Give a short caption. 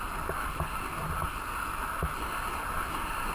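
Freeline skate wheels rolling over an asphalt path: a steady gritty rolling rush with low rumble, broken by a few sharp clicks from bumps in the surface.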